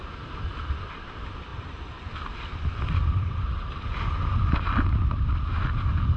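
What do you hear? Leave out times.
Wind buffeting the microphone over surf washing in around the feet, the rumble rising and falling in gusts.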